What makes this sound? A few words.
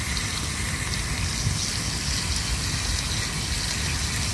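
frying steak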